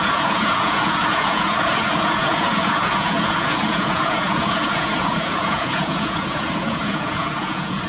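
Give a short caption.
Motor-driven turntable spinning a wet acrylic-pour canvas.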